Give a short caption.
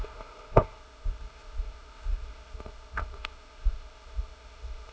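Low, uneven rumble and thuds of a motorcycle riding over a rutted dirt road, with a few sharp knocks.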